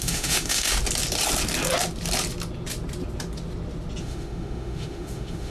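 Foil wrapper of a basketball trading-card pack being opened, crinkling and tearing in a quick run of crackles for about two and a half seconds, then a few faint clicks of the cards being handled.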